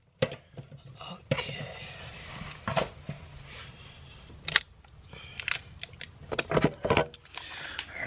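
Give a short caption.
Food being handled inside a refrigerator.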